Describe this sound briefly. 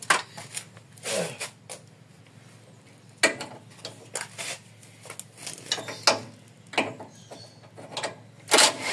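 Cordless impact wrench run in short bursts, undoing the stabiliser bar mounting bolts on a Daihatsu Taruna, among scattered metal clanks and knocks from the bar and tools.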